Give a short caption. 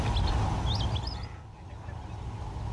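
Outdoor wetland ambience: a steady low rumble with scattered short bird chirps.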